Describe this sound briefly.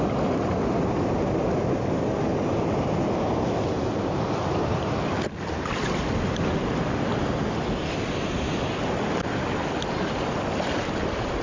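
Ocean surf washing and breaking around the legs of someone standing waist-deep in the water, with wind buffeting the microphone.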